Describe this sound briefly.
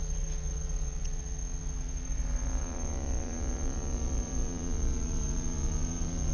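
Steady electrical mains hum with a buzzy stack of overtones and a thin high whine, growing slowly louder.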